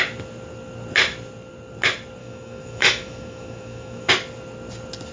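Kitchen knife slicing a peeled kiwi into rounds, the blade knocking sharply on a plastic cutting mat with each cut, about once a second.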